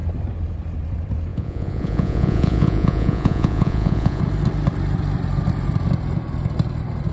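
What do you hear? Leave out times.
Old red farm tractor's engine running steadily as it tows a wooden hay wagon.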